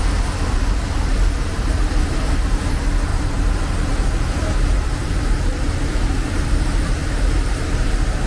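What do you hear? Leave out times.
Steady low rumble aboard a passenger ferry under way: the ship's engine droning, with wind and rushing water mixed in.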